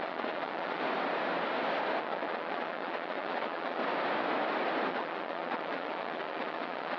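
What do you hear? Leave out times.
Pacific Ocean surf washing steadily against the shore, a continuous hiss of breaking water that swells and eases only slightly.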